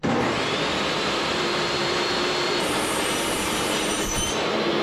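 Table saw switched on about a quarter second in: its motor whines up to speed and then runs steadily while a strip of mahogany is fed through the blade to cut a rabbet, with an added high hiss of the cut through the middle.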